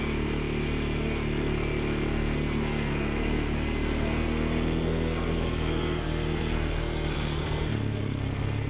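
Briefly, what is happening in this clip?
CFMoto ATV engine running under way on a dirt track, steady and loud.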